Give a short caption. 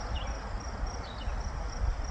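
Insect chirring in a steady, evenly pulsed high tone, with a few faint bird chirps.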